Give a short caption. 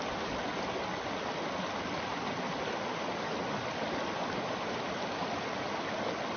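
Shallow river flowing over cobbles and small riffles.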